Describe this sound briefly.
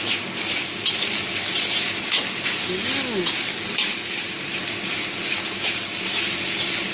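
Fried rice sizzling in a hot wok while a spatula stirs and tosses it, with frequent short scrapes of the spatula on the pan.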